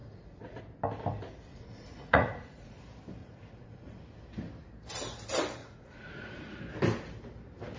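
Dishes being handled: a plate clinking and knocking as it is set down and moved on a wooden counter. There are about five separate knocks, and the sharpest comes about two and a half seconds in.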